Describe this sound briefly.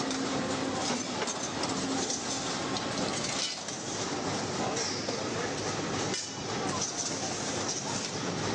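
Steel-fabrication production-line machinery running steadily, with steel channel lengths clattering on the line in a continuous metallic rattle and a few louder clanks.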